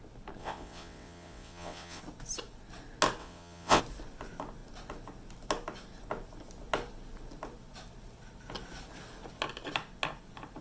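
Hand screwdriver turning small screws into a wooden frame bar: faint, scattered clicks as the screw turns and the tool shifts, with two louder clicks a little after three seconds in.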